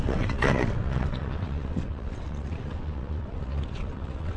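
Wind buffeting the handheld camera's microphone, a steady low rumble, with a few rustles and knocks in the first second as a canvas shoulder bag is handled.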